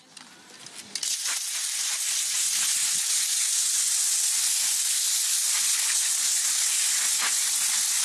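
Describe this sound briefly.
Jet of water spraying onto an alloy wheel and the ground around it, a steady loud hiss. It stops briefly, starts again with a sharp click.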